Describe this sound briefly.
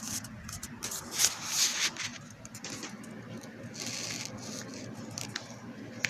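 Rustling and scraping from a phone being handled and carried, in short patches over a low steady hum.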